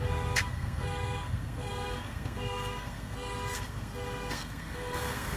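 A car horn sounding in a car-alarm rhythm: seven short two-tone honks a little under a second apart, stopping near the end, over a steady low rumble.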